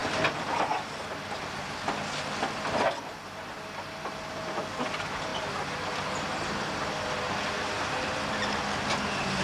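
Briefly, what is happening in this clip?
Caterpillar 235 hydraulic excavator's diesel engine running under load as its steel bucket digs and scrapes through broken rock. Sharp knocks of rock on steel come a few times.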